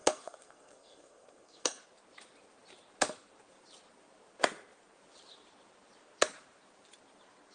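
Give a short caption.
Bellota hatchet chopping into a round branch laid across a stump.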